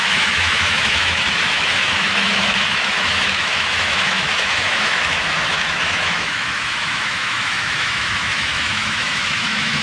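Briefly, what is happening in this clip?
Hornby OO-gauge LB&SCR Terrier model locomotive running on the track, pulling a train of freight cars: a steady rolling hiss and rattle of wheels and motor.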